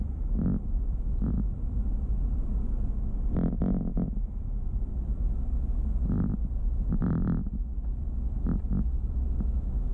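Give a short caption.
A car driving slowly, heard as a steady low rumble with several brief, louder bursts scattered through it.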